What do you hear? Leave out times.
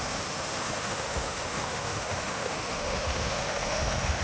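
Water gushing steadily from a borewell's outlet pipe, splashing onto a stone and running off into a field channel.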